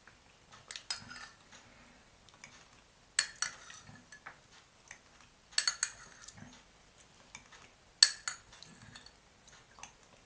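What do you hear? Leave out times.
Steel spoon clinking and scraping against a small glass bowl, with the mouth sounds of someone eating soft, milk-soaked pithe. The clinks come in scattered short bursts.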